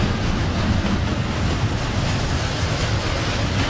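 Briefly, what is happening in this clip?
Double-stack intermodal freight train rolling past at close range: a steady rumble of steel wheels on rail, with a run of clicks as the wheels cross rail joints.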